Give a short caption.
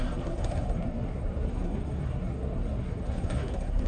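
Steady low engine and road rumble heard from inside a moving vehicle.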